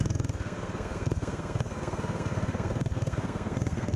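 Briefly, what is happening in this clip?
Mini bike's small engine running under way, with a rapid even beat of firing pulses throughout, and a few brief knocks.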